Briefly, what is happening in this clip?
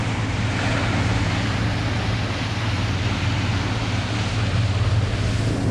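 Small cabin motorboat under way at speed: its engine runs with a steady low drone under the rush of the wake and wind buffeting the microphone.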